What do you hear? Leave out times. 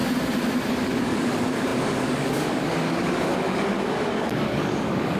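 Metro train pulling out of the station, its traction motors whining and rising in pitch as it accelerates into the tunnel.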